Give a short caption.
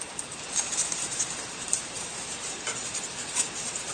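Thin laser-cut balsa sheet worked by hand: a scatter of small sharp cracks and ticks as the tabs holding the motor stick blank break and the part is popped free, with light handling rustle between.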